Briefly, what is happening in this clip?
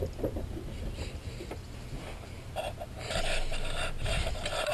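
Driver's door of a 2005 GMC Sierra pickup being lifted and let down, knocking softly at the hinges as it moves: the sign of worn, loose door hinge pins.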